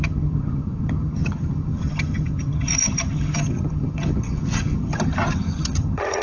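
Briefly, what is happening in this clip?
Scattered light metallic clicks and taps of a diesel fuel injector, its clamp, bolt and high-pressure pipe being handled and fitted by hand in the engine bay.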